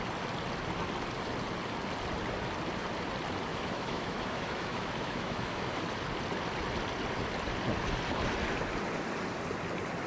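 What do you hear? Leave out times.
Mountain stream running over rocks and a small cascade: a steady rush of water.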